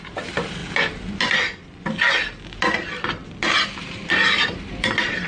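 Slotted metal spatula scraping and tapping against a stainless steel skillet in repeated strokes as ground beef taco meat in sauce is stirred.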